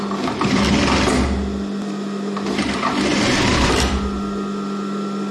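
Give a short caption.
Juki industrial single-needle sewing machine.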